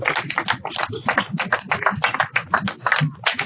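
Scattered, unsynchronised hand clapping from a few people, about five or six claps a second.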